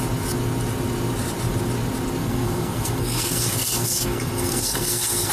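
1990 Fleer baseball cards, thin cardboard, sliding and scraping against each other and against fingers as the stack is handled and a card is flipped over, in a cluster of light scratchy rustles from about halfway through, over a steady low hum.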